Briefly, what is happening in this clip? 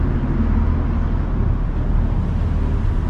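Outdoor city street ambience with a low rumble that swells and eases unevenly, typical of distant traffic.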